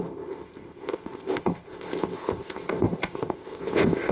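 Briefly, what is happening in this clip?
A steel chisel pries apart two plastic motorcycle fairing parts that are bonded with foam double-sided tape. It makes irregular clicks, taps and creaks of hard plastic as the blade works in and the parts flex.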